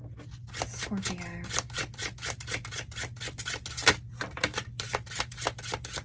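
A deck of tarot cards being shuffled: a quick, continuous run of crisp card clicks, with a short hummed "mm" from a voice about a second in.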